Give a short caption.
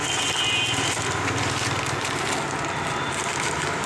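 Clear plastic packaging crackling as it is handled.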